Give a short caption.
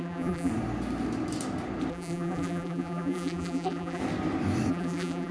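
Gas-fired glory hole running with a steady, even rushing noise from its burner and blower while glass is reheated in it.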